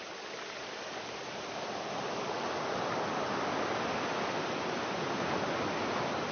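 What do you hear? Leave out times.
Ocean surf.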